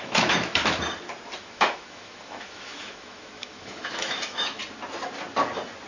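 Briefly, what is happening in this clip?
Refrigerator door being swung shut and opened again by hand.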